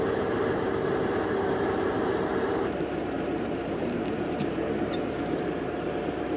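A crane's engine running steadily, a constant dense rumble that shifts slightly about two and a half seconds in.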